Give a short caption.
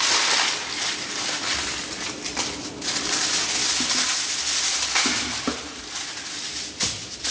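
Aluminium kitchen foil crinkling and crackling as it is handled and folded around a whole beet, in several runs with short breaks.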